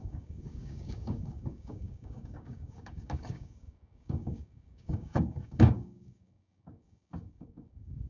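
Wooden board knocking and scraping against a pickup truck bed as it is shifted into place by hand, with a string of knocks and one loud knock about five and a half seconds in.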